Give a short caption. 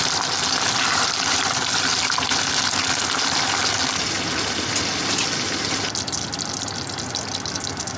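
Liquid poured into a pot of cooking pork slices, with steady cooking noise from the pot and a few sharp knocks of wooden chopsticks stirring the meat.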